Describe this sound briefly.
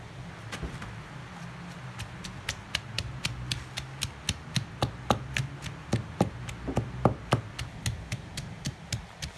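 Wooden pestle pounding a spice paste of candlenuts, garlic, ginger and chilies in a stone mortar.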